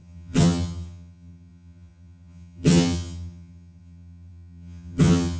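Three kicks landing on a handheld Blitz kick shield, each a sharp loud slap with a short ring after it, evenly spaced a little over two seconds apart.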